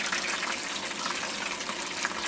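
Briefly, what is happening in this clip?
Chicken karaage deep-frying in a pot of hot oil: a steady sizzle dotted with many small crackles.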